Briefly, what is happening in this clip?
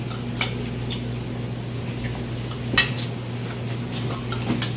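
Metal spoons and a fork clinking and scraping on glass plates as food is scooped up: a few sharp clinks at uneven intervals.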